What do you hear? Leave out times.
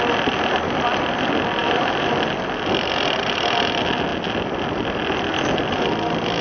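Steady rolling noise of a recumbent bicycle on asphalt, picked up close by a camera on its frame.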